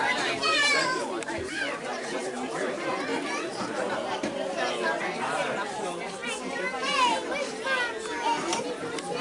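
Overlapping chatter of a crowd of young children and adults, many voices talking at once with high children's voices standing out, none clear enough to make out words.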